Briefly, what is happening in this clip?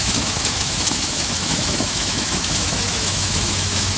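Food sizzling steadily on a grill: a seasoned steak on the grates and small potatoes with red onion on a griddle pan. A few short knocks break in.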